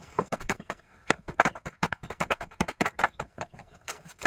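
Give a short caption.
Bamboo poles being split and handled.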